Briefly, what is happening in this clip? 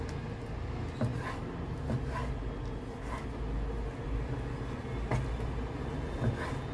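Cleaver cutting chicken thigh on a wooden chopping board.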